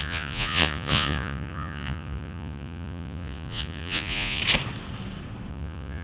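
Footsteps crunching through dry fallen leaves and grass, in two bunches of crackly steps, over a steady low rumble.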